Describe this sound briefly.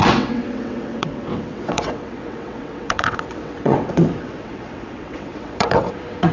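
Microwave oven running with a faint steady hum, heating a bowl of hot cereal, with scattered knocks and clatters of handling in the kitchen.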